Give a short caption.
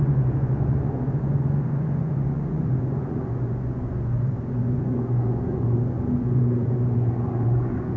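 Piston engines of a World War II-era propeller airplane droning overhead: a low, steady hum that wavers in pulses.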